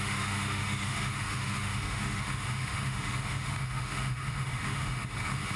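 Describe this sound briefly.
Pilatus PC-6 Turbo Porter's turboprop engine and propeller running at high power on the takeoff roll: a loud, steady drone with a wavering whine over it, heard close to the propeller.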